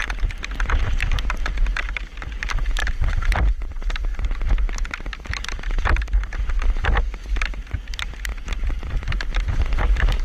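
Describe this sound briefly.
Mountain bike ridden fast down a wet gravel trail, heard on a bike-mounted action camera: a constant wind rumble on the microphone under a dense, irregular clatter of clicks and rattles from the bike and its tyres on the stones.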